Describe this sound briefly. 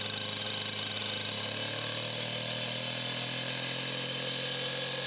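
A power saw's motor running steadily, used to cut the granite cap stones.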